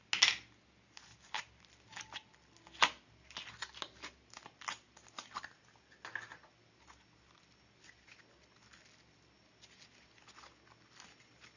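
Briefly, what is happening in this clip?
Sticky slime being scooped and pulled out of a thin plastic tub by hand, with the tub flexing.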